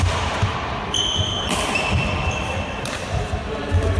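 Badminton rally: sharp racket-on-shuttlecock hits, three of them about a second and a half apart. Between the hits there are short high squeaks of trainers on the sports hall floor and low thuds of footsteps.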